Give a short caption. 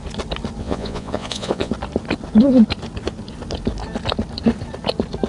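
Close-up mouth sounds of biting into and chewing an air-fried cheese bread with a crispy crust: a steady run of small crunches and wet chewing clicks.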